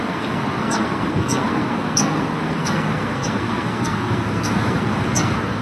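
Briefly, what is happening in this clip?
A bird chirping over and over.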